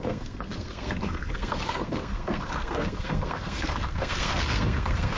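Small waves slapping and lapping against a plastic kayak hull in irregular little knocks, with wind buffeting the microphone; the wash of water and wind grows stronger in the second half.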